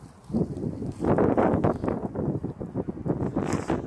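Wind buffeting the microphone in uneven gusts, with a brief lull just after the start and the strongest gust about one and a half seconds in.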